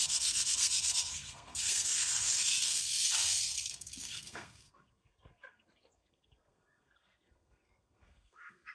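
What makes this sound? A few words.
scraping walnuts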